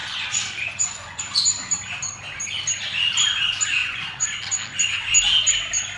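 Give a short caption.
Budgerigars chattering without a break, a busy run of quick chirps and squawks, while one budgie feeds the other beak to beak.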